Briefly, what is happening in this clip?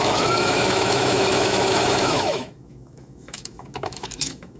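Brother XL2600i electric sewing machine running a straight-stitch test seam. Its motor whine rises in pitch as it speeds up.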